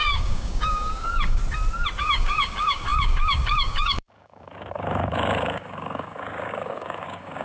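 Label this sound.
bird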